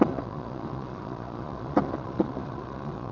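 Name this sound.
clicks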